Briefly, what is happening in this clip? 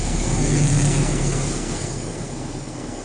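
A loud passing vehicle.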